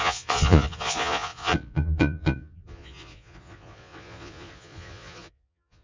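Clattering and scraping against a glass pour-over coffee brewer, then a few short ringing clinks of glass or metal about two seconds in. After that comes the softer, steady sound of hot water poured from a gooseneck kettle onto coffee grounds in the paper filter, which cuts off suddenly near the end.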